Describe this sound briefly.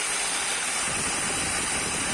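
Ryobi angle grinder.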